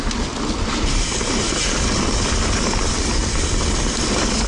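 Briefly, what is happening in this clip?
Mountain bike being ridden down a rough dirt trail. Wind rumbles on the camera microphone over the tyre and trail noise and the bike's rattle.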